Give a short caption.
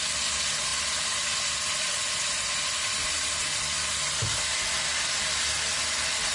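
Marinated beef chunks searing in hot lard in a stainless-steel pot.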